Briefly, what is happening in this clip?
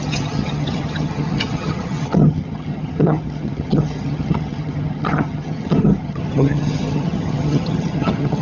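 A person eating braised pork elbow close to the microphone: chewing and mouth sounds.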